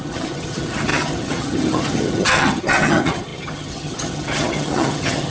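Metal utensils clattering and scraping against a stainless steel pot and a frying pan as noodles are scraped out of the pot and stirred in the pan with a fork, over a steady low sizzle from the pan. The loudest clatters come about two to two and a half seconds in.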